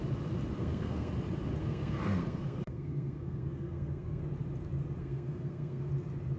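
Car cabin noise while driving: a steady low engine and tyre drone. A little over one and a half seconds in, an oncoming vehicle passes with a brief rush.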